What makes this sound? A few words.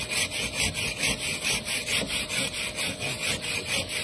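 hand saw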